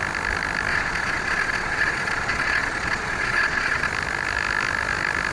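Steady hiss with a faint flicker, picked up by the onboard camera's microphone while the crashed plane lies still.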